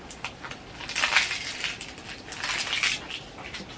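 Close-up chewing of a chewy caramel cream candy: sticky, wet mouth clicks and crackles, coming in two bursts about a second in and again near three seconds.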